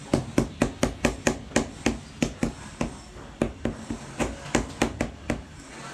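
Rubber mallet tapping a large floor tile down into its mortar bed to seat and level it: a quick run of sharp knocks, about four a second, with a short pause halfway and stopping shortly before the end.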